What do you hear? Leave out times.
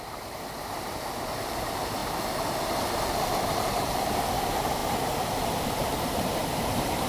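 Mountain headwater stream rushing over rocks, a steady wash of water.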